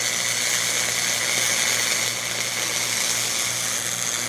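Flux-cored arc welding: the arc crackling and sizzling steadily while a fill pass is run in a V-groove on thick plate, with a steady low hum underneath.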